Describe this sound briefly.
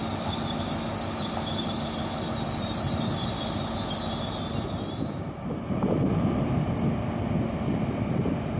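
Wheels of a GWR Class 802 train squealing steadily as it moves along the platform road, over a low rumble from the train.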